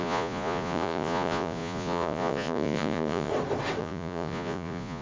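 Stacked black plastic plant-pot trays being lifted and set down by hand: plastic scraping and light knocks, with one sharper knock near the middle.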